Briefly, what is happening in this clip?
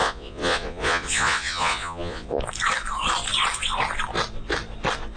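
Close-miked chewing of crunchy pink frozen ice: a fast, continuous run of crisp crunches, with a few heavier crunching bursts.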